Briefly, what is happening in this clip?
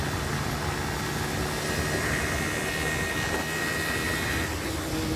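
Yamaha R15 motorcycle's single-cylinder four-stroke engine running at a steady cruise, mixed with loud wind rush over the microphone.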